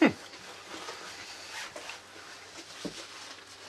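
A man's short falling "mm" near the start, then quiet mouth sounds of chewing a Pepsi-soaked Oreo cookie, with a small click about three seconds in.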